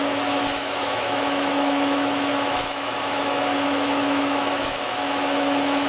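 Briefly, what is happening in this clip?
Automated hot-wire TIG welding station running while welding a carbon steel pipe elbow: a steady mechanical whir and hiss.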